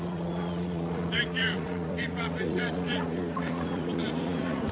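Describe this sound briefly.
Distant short shouts and calls from players and spectators across a soccer field, over a steady low mechanical hum.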